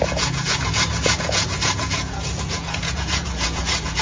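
A peeled onion grated back and forth on a small stainless-steel grater, in quick repeated strokes, several a second.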